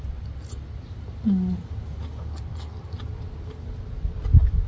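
Close-up eating sounds: a person chewing and slurping thin rice noodles and papaya salad, with small wet mouth clicks. There is a short hummed 'mm' about one and a half seconds in and louder mouth sounds near the end, over a low rumble.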